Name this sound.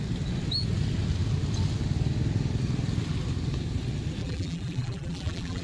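traffic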